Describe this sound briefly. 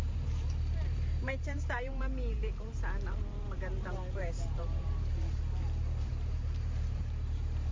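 Open-top tour bus running with a steady low rumble.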